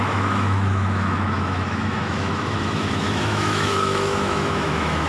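Highway traffic passing close by: the steady hum of motor vehicle engines, with a motorcycle going past.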